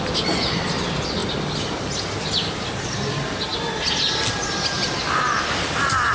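Birds calling: faint scattered chirps of small birds throughout, with two short, rougher calls about five and six seconds in.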